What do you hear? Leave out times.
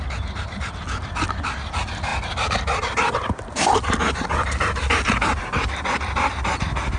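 A labrador retriever panting steadily, in short even breaths.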